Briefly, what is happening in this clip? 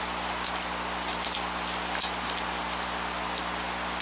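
Scattered small clicks and ticks from gloved hands pressing and peeling spray-glued foam leg pieces, the gloves sticking to the tacky glue, over a steady hum and hiss.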